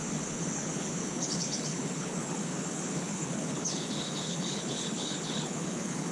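Evening crickets trilling steadily at a high pitch over a faint low rush of river water. A bird gives a short burst of quick notes about a second in, then a sharp note followed by a rapid run of repeated notes lasting nearly two seconds.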